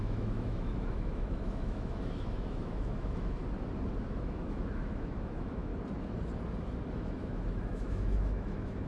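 Steady low rumble of street traffic, swelling briefly near the end as a vehicle goes by.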